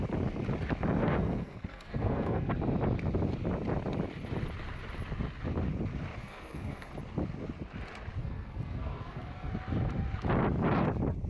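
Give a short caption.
Wind buffeting the microphone over the rumble of an electric mountain bike's tyres rolling along a dirt trail, with frequent short knocks and rattles as the bike goes over bumps.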